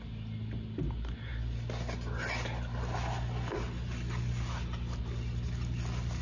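Hands opening a small cardboard box and handling the bubble-wrapped contents: soft scraping and rustling, with a few light taps about one, two and a half and nearly four seconds in, over a low steady hum.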